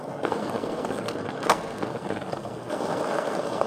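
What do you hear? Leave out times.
Skateboard doing flatground tricks on asphalt.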